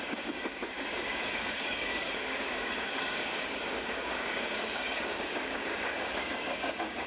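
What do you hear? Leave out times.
Empty freight cars of a trash-container train rolling past at speed, with a steady noise of steel wheels running on the rails.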